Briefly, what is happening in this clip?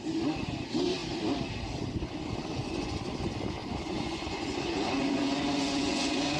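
Several two-stroke Simson moped racing engines.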